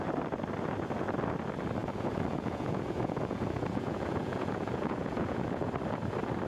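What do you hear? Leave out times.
Car air-conditioning blower fan running on high, a steady rush of air through the dash vents, with the AC set to its coldest setting on recirculation.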